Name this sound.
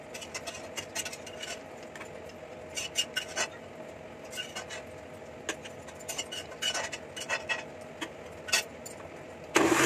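mixer grinder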